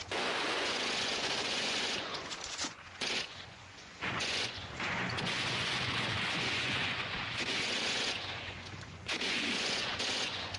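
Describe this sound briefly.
Sustained battle gunfire, mostly rapid machine-gun bursts.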